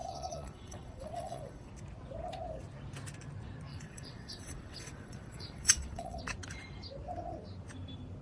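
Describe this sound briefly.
A bird calling in the background.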